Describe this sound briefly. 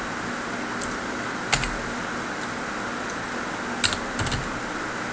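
Computer keyboard keys and mouse buttons clicking, a dozen or so sharp clicks in irregular small clusters, over a steady hiss and a faint low hum.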